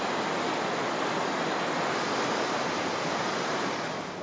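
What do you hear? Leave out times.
Steady rush of river water flowing over rock ledges.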